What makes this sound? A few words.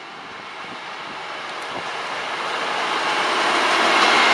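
train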